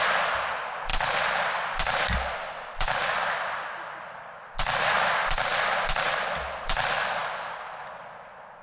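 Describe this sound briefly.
A PSA AR-10 rifle in .308 with a standard A2 birdcage flash hider, fired semi-automatically.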